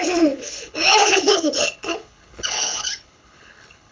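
A toddler's high-pitched laughter and babbling, in three short bursts of wavering pitch over the first three seconds.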